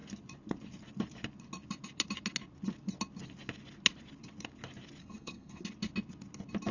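A spoon stirring chopped chilli, garlic and coriander root through a thin sauce in a ceramic bowl, scraping and tapping against the bowl in a quick, irregular run of light clicks.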